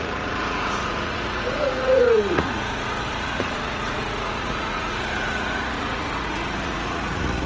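Drain-cleaning machine's motor running steadily while it drives a spiral cable into a blocked sewer line, with a short falling whine about one and a half seconds in; the running eases off near the end.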